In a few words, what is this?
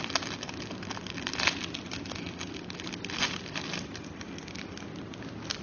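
plastic bag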